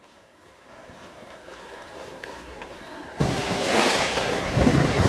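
Wind and water rushing past a sailing yacht under way, fading in from silence and getting suddenly louder a little after halfway.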